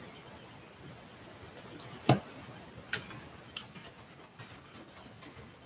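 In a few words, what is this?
clicks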